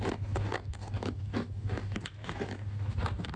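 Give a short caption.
Crushed ice being bitten and chewed close to the microphone: a dense, irregular run of loud crunches and crackles. A steady low hum runs beneath.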